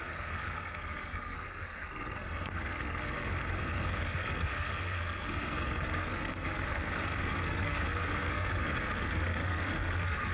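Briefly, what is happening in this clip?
Go-kart engine heard from onboard on a wet track, its note rising repeatedly as it accelerates out of corners and falling as it lifts off. A steady rushing hiss of wind and water spray runs underneath.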